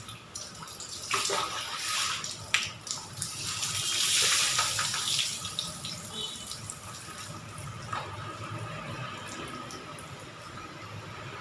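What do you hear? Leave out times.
Water poured from a plastic dipper over a person's head and body, splashing onto a wet concrete floor.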